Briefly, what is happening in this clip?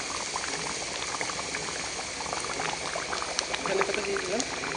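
Beef and potato curry boiling in a karahi, the thick sauce bubbling and popping steadily with a dense crackle.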